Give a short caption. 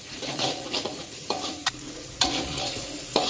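Metal spatula scraping and clinking irregularly against a wok, some strokes with a brief metallic ring, over the steady sizzle of ground spice paste frying in oil. The paste is being sautéed until fully cooked.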